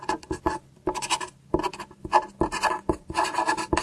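Marker pen writing on a white board, a faint run of short, irregular pen strokes in quick succession.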